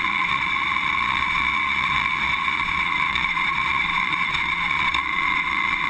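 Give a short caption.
BMW F800GS parallel-twin engine pulling the motorcycle slowly up a steep grass-and-gravel trail. The engine note rises and falls with the throttle.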